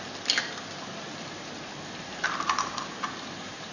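Eggs being cracked into a glass bowl: a faint tap about half a second in, then a quick run of small cracks and clicks of eggshell past the middle.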